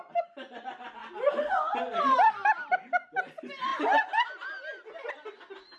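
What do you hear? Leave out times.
Several people laughing hard and crying out over one another, with a woman's high shrieks among the laughter.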